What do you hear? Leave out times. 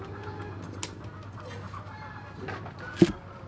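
Cleaver chopping water spinach on a thick round wooden chopping block.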